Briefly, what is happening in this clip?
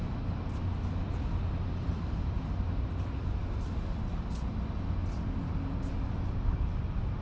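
Steady low rumble of outdoor background noise, with faint clicks now and then.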